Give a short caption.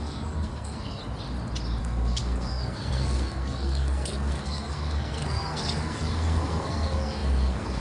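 A feeding flock of Eurasian siskins twittering.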